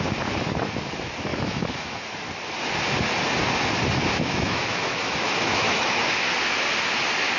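Heavy rain pouring down onto a wet street, a loud steady rushing hiss that grows louder about two and a half seconds in.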